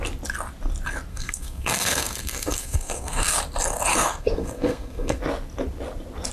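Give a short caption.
Close-miked biting and chewing of flaky mini puff pastries, the crisp layers crunching and crackling.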